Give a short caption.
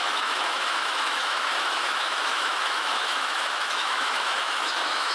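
Steady rain falling, an even hiss that holds at one level throughout.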